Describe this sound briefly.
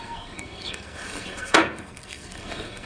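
Ball-peen hammer striking a wooden-handled chisel, cutting into a wooden door-frame post.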